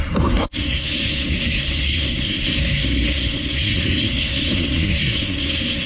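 Brief rustling and handling of a waxed canvas pack, then an abrupt cut about half a second in to a steady, even hiss.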